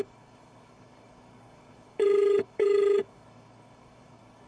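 Ringback tone of an outgoing phone call, played through the Ford EcoSport's SYNC hands-free system: a double ring of two short steady tones in quick succession. The tail of one ring ends just as the sound starts, and a full double ring follows about two seconds in, while the call waits to be answered.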